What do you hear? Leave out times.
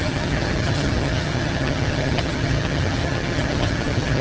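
Steady low hum inside a car cabin, with faint crinkling of a foil sandwich wrapper and chewing.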